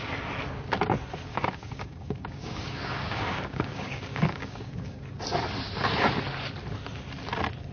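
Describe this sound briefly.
Hands squeezing and crumbling wet, gritty red dirt in a tub.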